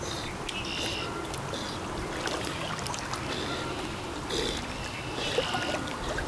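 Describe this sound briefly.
Retriever dog swimming with a training bumper in its mouth, water lapping and swishing around it.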